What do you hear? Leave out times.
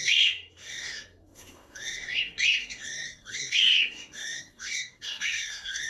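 Cockatiels calling while mating: a string of short, high-pitched calls in quick clusters of two or three.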